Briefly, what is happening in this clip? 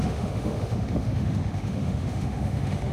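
Motorcycle engines running close by, a steady low rumble.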